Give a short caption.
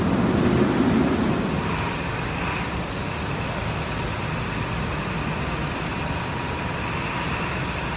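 Diesel engine of a Mercedes-Benz intercity coach running as it pulls out of its departure bay, with a steady high whine over the engine.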